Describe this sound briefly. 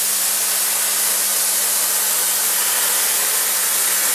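DMG MORI CMX1100V vertical machining center high-speed milling with an end mill: a loud, steady spray-like hiss over a steady low hum.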